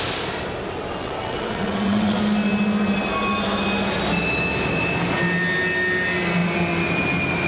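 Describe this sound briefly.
Freight train of coal hopper wagons rumbling slowly through the platform.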